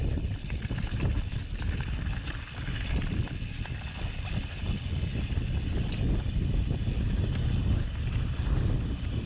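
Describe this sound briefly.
Wind buffeting the microphone over a constant rough rumble from a mountain bike descending a rocky mountain trail.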